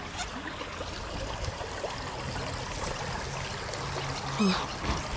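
Creek water flowing and trickling steadily. About four and a half seconds in comes a brief pitched sound, the loudest moment.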